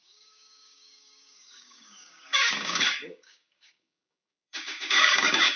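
DeWalt DCF680 8V gyroscopic cordless screwdriver running as it drives a screw into wood, its motor whine sagging a little in pitch as the load builds. Two loud, harsh bursts follow, about two and a half and four and a half seconds in.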